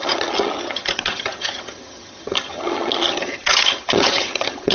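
Plastic packaging crinkling and rustling as small diamond-painting tools are handled and taken out of their bag, with a few sharp clicks in the second half.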